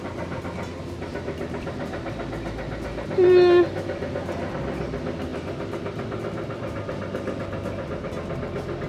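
Construction machinery running nearby, a steady mechanical drone that pulses several times a second. About three and a half seconds in, a short, loud, steady-pitched tone stands out above it.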